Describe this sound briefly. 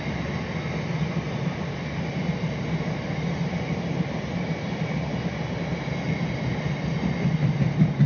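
A long rake of loaded freight box wagons rolling past on jointed track.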